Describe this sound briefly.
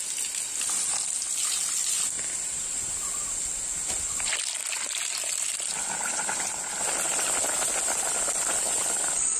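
Water sloshing and bubbling in a pot of broth boiling over a wood fire, with a few sudden splashes as ingredients go in. A steady high-pitched insect drone runs underneath.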